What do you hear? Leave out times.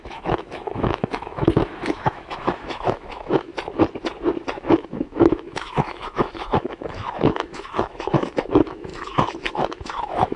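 Close-up chewing of a mouthful of shaved ice: dense, rapid crunching.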